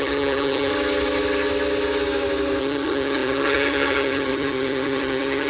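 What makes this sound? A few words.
steam whistle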